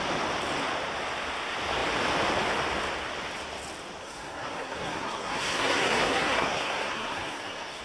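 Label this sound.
surf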